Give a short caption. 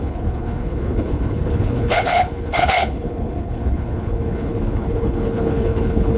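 Eurosprinter electric locomotive running at speed, heard from inside the cab, with a steady faint whine over the running noise. Its horn sounds in short blasts.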